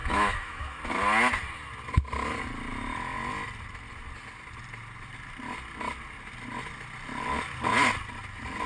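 Dirt bike engine revving up and easing off in short bursts, about a second and a second in and again near the end. There is a single sharp knock just under two seconds in.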